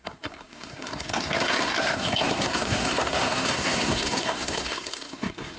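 Lumps of charcoal clattering and crunching as a grill is loaded, a dense rattle of many small hard pieces that builds about half a second in and tapers off near the end.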